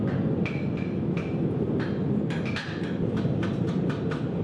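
Hand hammers striking hot steel on anvils, several smiths working at once: an irregular run of sharp clanks, some with a short ring, over a steady low rush.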